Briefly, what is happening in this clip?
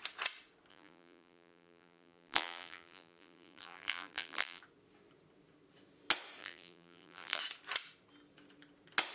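ER2 CO2 pump-action paintball pistol firing repeatedly, each shot a sharp pop, with smaller clacks between shots as the pump is pulled back and pushed forward to chamber the next ball.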